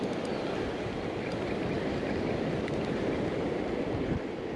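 Surf breaking on the shore, mixed with wind rumbling on the microphone, as a steady wash of noise.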